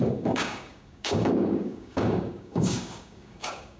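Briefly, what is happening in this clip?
Irregular series of about a dozen thuds and sharp slaps from a wushu changquan form: feet landing and stamping on a padded floor after jumps and low stances, with hand-on-foot and hand slaps.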